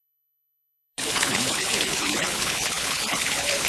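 Silence for about the first second, then a steady hiss of splashing water cuts in suddenly: a pond fountain's spray falling back onto the water, with faint voices behind it.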